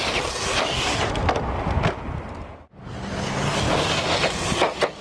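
Traxxas TRX4 radio-controlled crawler driving over rough rock and sand: tyres scrabbling with scattered clicks and knocks. The sound drops out for an instant about two and a half seconds in.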